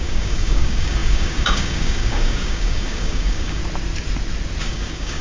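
A watercolor brush stroking wet paint on textured watercolor paper, over a steady low hum, with one sharp click about one and a half seconds in.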